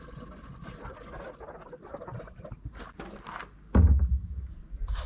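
Liquid pouring faintly from a jug into a backhoe's tank, then a sudden loud thump about three and a half seconds in, followed by a low rumble and a few knocks as the camera is picked up and moved.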